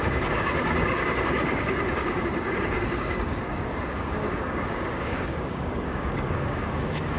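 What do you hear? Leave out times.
Electric motor and geared drivetrain of a scale RC crawler truck whining as it creeps over leaves and grass.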